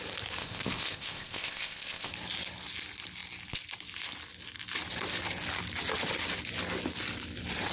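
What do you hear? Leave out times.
Bubble wrap crinkling and rustling as it is handled and pulled open around a laptop, with a run of small crackles and a few sharper snaps.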